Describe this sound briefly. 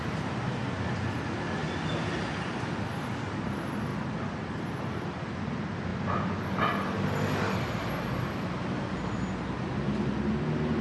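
Steady traffic on a busy city road: cars, vans and motorbikes running past.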